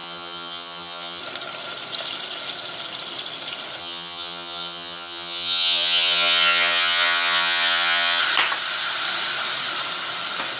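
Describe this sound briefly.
Butter sizzling in a stainless steel saucepan.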